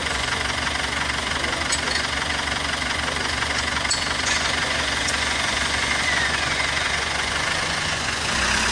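Modified off-road 4x4's engine idling steadily, growing a little louder near the end.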